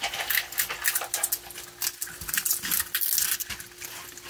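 Raccoons feeding at trays of dry birdseed and kibble, making a run of small crackly clicks and crunches as they chew and rummage through the dry food.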